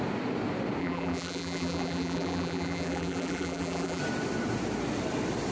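Steady rumble and hum of an underground platform, with a Sendai Subway Namboku Line train standing at the platform and its onboard equipment running.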